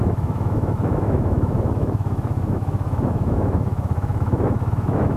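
Yamaha Exciter 150's single-cylinder four-stroke engine running steadily while the bike rides over a rough dirt track, with scattered knocks and rattles from the bumps.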